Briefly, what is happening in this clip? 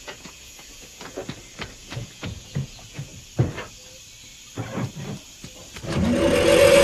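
Scattered small knocks and clatters as the cab of a modified GMC M211 military cargo truck is climbed into.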